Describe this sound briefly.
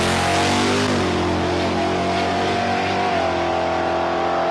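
2011 Ram R/T's modified 5.7 HEMI V8 drag truck, heard first from outside settling from a hiss into a steady idle. After a cut, from inside the cab, it rumbles low at the line.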